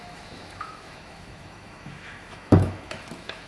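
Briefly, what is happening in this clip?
A metal spoon tapping and scraping on raw lamb chops in a disposable aluminium foil pan as garlic is spread on them: scattered light clicks and knocks.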